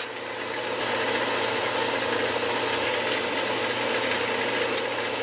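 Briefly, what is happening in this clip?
Small belt sander running while a steel knife guard is ground against its narrow belt to shape it.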